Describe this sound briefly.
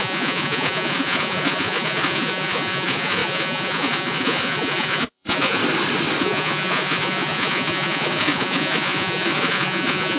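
Steady rushing hiss of falling water.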